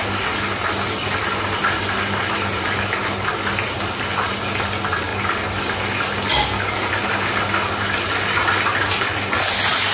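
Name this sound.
frying chicken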